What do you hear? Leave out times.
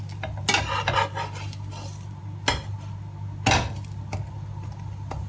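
Metal slotted spatula scraping and tapping on a flat nonstick pan as an egg-coated bread toast is turned and pressed.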